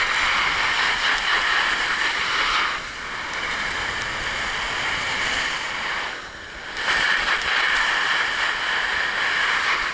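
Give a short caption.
Edges sliding and scraping over snow on a steep descent, a continuous hiss that swells and dips with each turn.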